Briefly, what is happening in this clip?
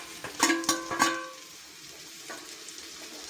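Spatula scraping and stirring an egg scrambling with onion and tomato in a hot metal kadai, fast strokes over a sizzle.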